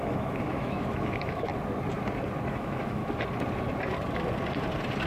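Steady outdoor rumble of wind on the microphone, with scattered faint clicks.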